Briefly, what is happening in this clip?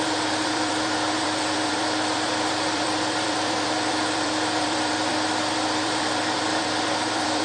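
Home-movie film projector running: a steady mechanical whir of its motor, fan and film transport with a constant hum, unchanging throughout.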